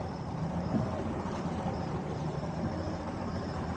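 Outboard motor running steadily at low speed, with wind and water rushing along the hull.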